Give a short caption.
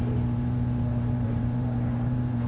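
A steady low hum, slowly fading out.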